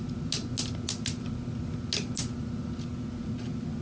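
LEGO plastic pieces clicking as parts are fitted onto the Clayface figure: about six sharp, faint clicks in the first two and a half seconds, over a low steady hum.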